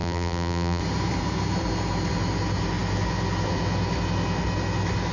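A household appliance running with a steady low drone, vibrating hard enough to shake nearby objects.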